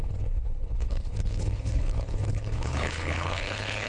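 Formula Offroad buggy's engine labouring under heavy load as it climbs a steep gravel slope, revving up hard about three seconds in.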